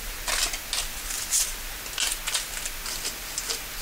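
Paper banknotes being handled and flicked through by hand: faint, irregular crisp rustles and snaps of the bills.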